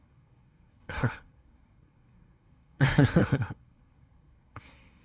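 A man laughing softly into a close microphone: a short breathy chuckle, then a longer laugh of several quick pulses about two seconds later. A single sharp click follows.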